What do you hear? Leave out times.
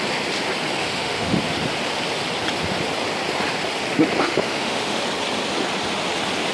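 Steady rush of water pouring through and over canal lock gates.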